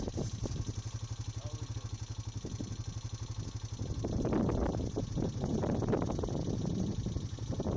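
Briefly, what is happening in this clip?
A quad bike (ATV) engine running steadily at idle.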